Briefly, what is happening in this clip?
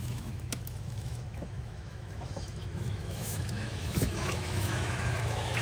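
Steady low rumble.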